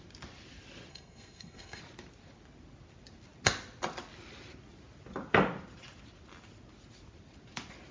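Hand-held plier-type hole punch clicking as it works through a small stack of paper sheets: a few sharp clicks, with two louder snaps about three and a half and five and a half seconds in.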